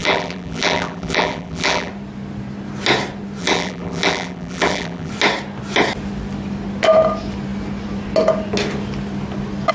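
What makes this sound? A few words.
knife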